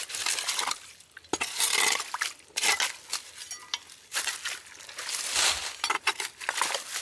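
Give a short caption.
Small shovel digging into wet mud and stony soil at a spring seep: repeated irregular scraping, chopping strokes with wet squelching as a channel is cut for the water.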